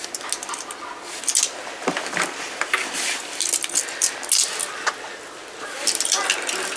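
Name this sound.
clicking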